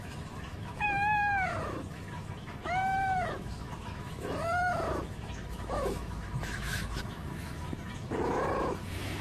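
Long-haired tabby cat meowing five times, a second or two apart, each call arching up then falling in pitch; the last one, near the end, is rougher. The cat is calling for a cuddle.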